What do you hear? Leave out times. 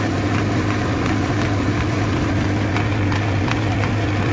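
Wood lathe running, with a steady hiss of a mango-wood blank being worked by hand as it spins.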